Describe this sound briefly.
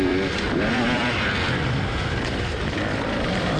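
Dirt bike engine revving under constantly changing throttle, its pitch rising and falling quickly and unevenly during off-road riding.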